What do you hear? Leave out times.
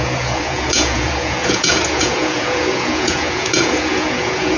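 Popcorn popping in a covered pot with a glass lid: sharp, irregular pops and ticks as kernels burst and hit the lid and pot.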